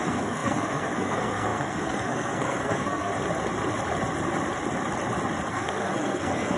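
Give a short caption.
Spring water rushing out of a pool over a concrete outlet into a stream channel.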